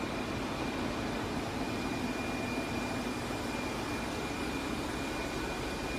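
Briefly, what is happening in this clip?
Steady, loud machinery din of a ship's engine room, with the Wärtsilä 8L50DF dual-fuel engines and auxiliary pumps running.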